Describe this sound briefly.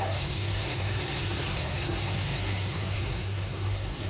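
Chebureki frying in hot oil: a steady sizzle with scattered crackles and pops, over a low steady hum.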